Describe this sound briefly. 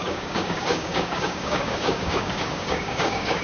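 Caledonian Railway 0-6-0 steam locomotive No. 828 chuffing as it hauls a train away.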